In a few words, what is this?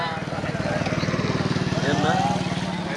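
engine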